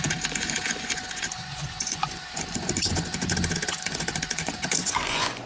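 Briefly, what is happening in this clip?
Rapid metallic clicking and rattling as the screws holding an old Zalman copper-fin CPU cooler to the motherboard are worked loose with a screwdriver.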